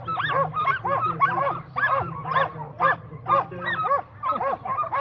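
A team of harnessed sled dogs yelping and barking in quick, overlapping calls, several a second from many dogs at once: the excited clamour of a team straining to run while it is held back before the start.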